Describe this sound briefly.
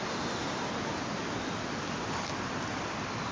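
Steady outdoor background noise, an even hiss with a few faint clicks.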